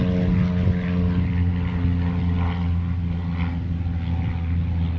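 Airplane engine droning steadily overhead.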